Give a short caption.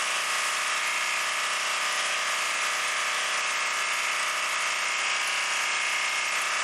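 Duromax XP2700PWS pressure washer's 5 HP gas engine running steadily.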